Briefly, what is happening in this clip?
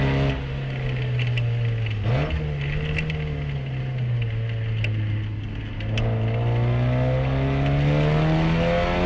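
Race car engine under load.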